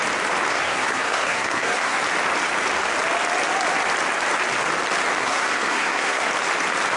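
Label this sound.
applause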